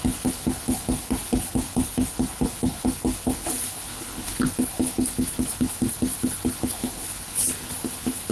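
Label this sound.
coloured pencil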